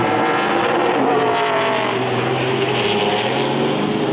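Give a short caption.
Late model stock cars' V8 engines running at speed on a short oval, several at once, their pitch rising and falling as they lap and pass.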